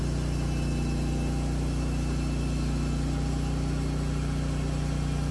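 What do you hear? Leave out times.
Hudson Oscar 336 bandsaw mill's engine running steadily as the saw head is pushed along a cherry log.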